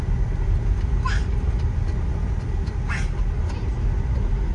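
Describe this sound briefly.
Car driving on a gravel road, heard from inside the cabin: a steady low rumble of tyres and engine.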